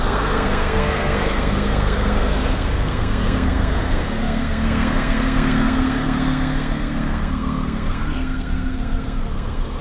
南平路二段508號, Pingzhen Dist., Taoyuan City - PARKING LOT
In the convenience store parking lot, The sound of birds, Traffic sound, Fire engines pass